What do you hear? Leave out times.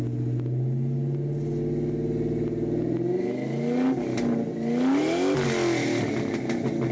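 2000 Ford Mustang GT's 4.6-litre V8 idling through an off-road X-pipe and Flowmaster mufflers.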